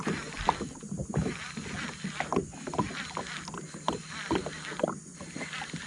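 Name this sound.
fishing reel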